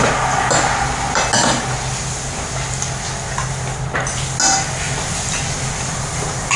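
Kitchen dishes and cutlery clinking: a few separate sharp clinks, the loudest about one and a half seconds in and about four and a half seconds in, over a steady low hum.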